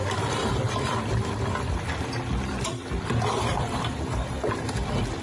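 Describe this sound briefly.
A metal slotted spatula stirring chunks of beef and spices in a large steel karahi, with irregular scrapes and clinks of metal against the pan.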